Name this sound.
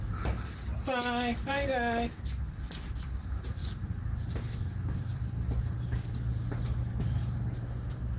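cricket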